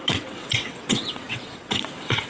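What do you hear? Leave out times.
A short-handled hoe chopping into dry, stony soil to loosen a terraced field before sowing maize.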